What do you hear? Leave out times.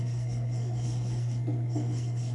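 Marker pen writing on a whiteboard: short, faint squeaks and scratches of the pen strokes, over a steady low hum.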